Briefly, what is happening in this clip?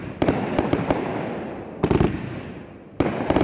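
A 30-shot 500-gram Megabanger Voodoo Devil's consumer fireworks cake firing brocade mines and brocade shells at a rapid pace. After a quiet start.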